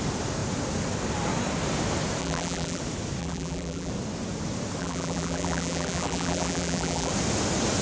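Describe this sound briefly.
Rough sea surf breaking over rocks and washing up a sandy beach.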